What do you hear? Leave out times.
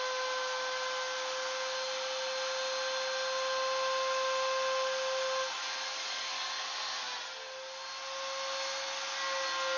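Compact trim router running at full speed with a steady high whine as it cuts.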